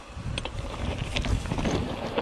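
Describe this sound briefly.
Fezzari Wasatch Peak hardtail mountain bike rolling down a steep, loose rocky trail: a continuous rumble of tyres over gravel and rock with frequent rattles and clicks from the bike.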